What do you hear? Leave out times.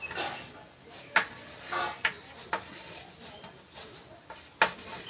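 Chalk writing on a chalkboard: faint short scratches and taps as each stroke of a letter is made, a few of them sharper than the rest.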